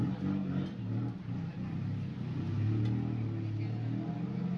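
Motor vehicle engine running, a loud low hum whose pitch shifts up and down as it revs.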